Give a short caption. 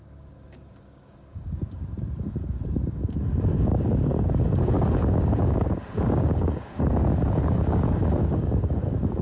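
Suzuki Carry truck's heater/A/C blower fan switched on and stepped up, air rushing loudly out of the dash vents, with two short breaks. Before it, a low steady hum with a single knock.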